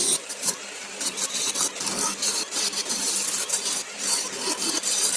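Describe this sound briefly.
Parkside PDM 600 B2 mini wood lathe running under a steady hum while a hand-held turning tool cuts the spinning wood blank, giving a continuous scraping, rasping hiss.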